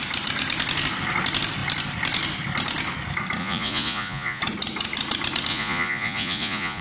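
Mitsubishi KE75 diesel engine from an Iseki mini tractor running on a bench test, with a loud, fast, steady clatter. The sound begins to die away at the very end.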